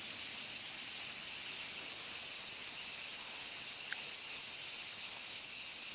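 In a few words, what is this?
insects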